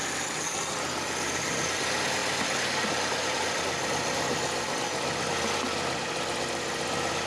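Fiat Panda 4x4 Sisley's four-cylinder FIRE engine idling steadily with its airbox off, a hiss from the open carburettor intake over the engine note.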